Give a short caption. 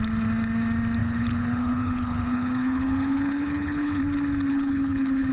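Motorcycle engine heard from on board as the bike is ridden around a track: a steady engine note that rises and falls with the throttle through the corners.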